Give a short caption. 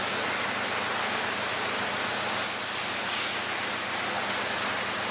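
Vacuum truck's vacuum pump system running: a loud, steady rushing hiss with a low hum underneath.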